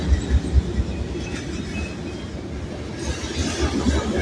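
Freight train passing at close range: the trailing diesel locomotive's low rumble eases after the first second as autorack and covered hopper cars roll by, wheels clattering on the rails. Faint high wheel squeal comes in about one and a half seconds in and again near the end, when the rolling noise grows louder.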